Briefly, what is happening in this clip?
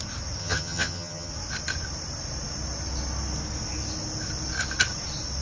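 Raw sea crab shell clicking and cracking against a boti blade as the body is broken open and the gills scraped away. There are about eight sharp clicks at uneven intervals.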